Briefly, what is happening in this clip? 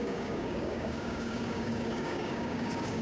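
Intermodal freight wagons rolling past close by: a steady, loud rumble of steel wheels on rail with regular clacking over the rail joints and a faint, wavering wheel squeal.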